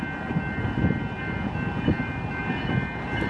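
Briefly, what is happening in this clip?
Grade-crossing warning bell ringing steadily as a train approaches, over a low, uneven rumble.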